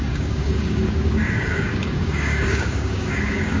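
A bird calling three times, about a second apart, each call short and harsh, over a steady low rumble.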